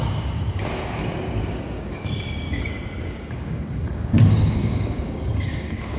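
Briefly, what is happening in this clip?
Badminton rallies in a large, echoing hall: sharp racket strikes on shuttlecocks at irregular intervals, and short high shoe squeaks on the court mats.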